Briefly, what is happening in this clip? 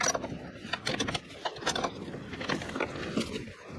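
Hand tools clicking and clinking on metal as a wrench and socket work the brake master cylinder's 14 mm mounting nuts and 13 mm brake line fittings. The clicks are irregular and come throughout.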